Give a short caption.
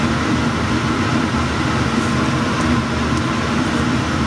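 Steady mechanical drone with a low hum from a running kitchen appliance, unchanging in pitch and level.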